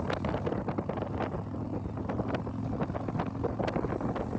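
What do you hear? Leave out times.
Harley-Davidson V-twin motorcycle engine running steadily while riding at road speed, with wind buffeting the microphone in frequent crackling gusts.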